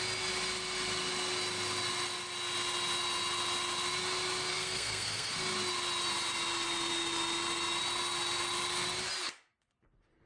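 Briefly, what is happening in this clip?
Clicks and knocks of a metal pocket-hole jig and clamp being handled.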